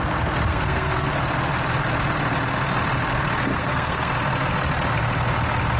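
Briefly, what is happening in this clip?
Ford farm tractor engine running steadily at low revs while it backs a loaded boat trailer down a launch ramp.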